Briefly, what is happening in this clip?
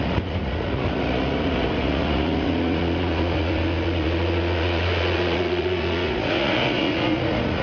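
Sportsman stock car's V8 engine heard from inside the cockpit at racing speed.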